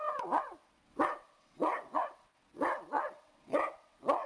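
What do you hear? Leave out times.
A young Chuggle puppy (Chihuahua, pug and beagle mix) barking at a cat.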